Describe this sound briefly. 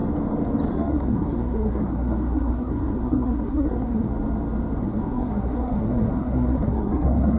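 Vehicle engine and tyre noise heard from inside the cab as it pulls out of a roundabout and gathers speed on the open road.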